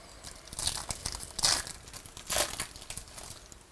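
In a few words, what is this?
card pack wrapper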